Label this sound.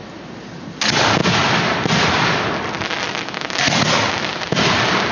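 fireworks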